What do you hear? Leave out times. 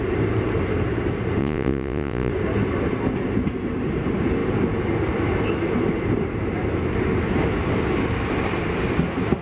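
Express train running along the track, heard from on board: a steady rumble of coach wheels on the rails.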